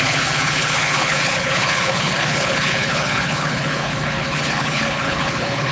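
Metra EMD F40PH-3 diesel locomotive working under power as it pushes a train of bilevel commuter coaches away, a steady, rhythmic diesel engine drone over wheel and rail noise.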